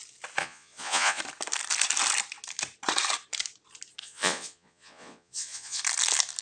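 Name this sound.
card pack wrapper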